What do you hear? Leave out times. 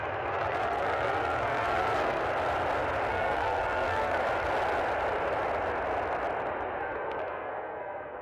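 Airbus A330 jet engines on a landing: a faint whine that drops in pitch as the aircraft passes.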